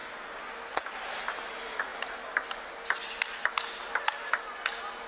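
Table tennis balls clicking off paddles and the table: about two dozen short, sharp, irregular ticks, over a faint steady hum.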